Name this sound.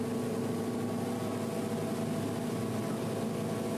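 motorboat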